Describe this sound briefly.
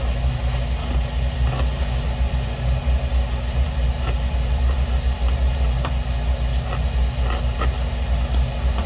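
A felting needle stabbing repeatedly into a small piece of wool on a felting mat: a run of light, irregular ticks, over a low steady hum.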